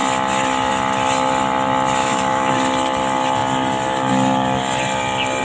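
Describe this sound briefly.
A small motor humming steadily at one even pitch, with a few faint clicks.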